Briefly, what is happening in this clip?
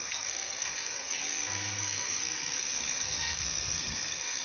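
Angle grinder fitted with a wood carving disc running steadily while grinding down a small tree stump, with a steady high-pitched whine over the rasp of wood being chewed away.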